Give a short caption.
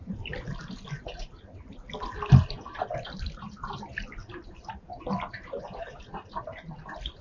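Water from a plastic wash bottle splashing and trickling over an upturned sieve's mesh, rinsing the last soil particles off it; light, irregular splashing.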